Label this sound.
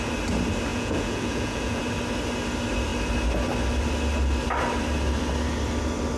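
jig borer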